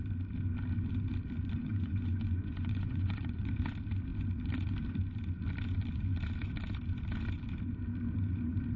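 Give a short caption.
Wind buffeting a bicycle-mounted camera's microphone as the bike rolls along, with tyre noise and frequent rattling clicks from the bike and mount.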